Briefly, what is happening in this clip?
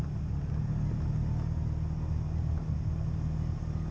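CFMoto UForce side-by-side's engine running under way on a gravel trail.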